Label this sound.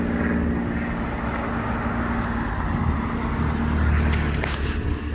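car exhaust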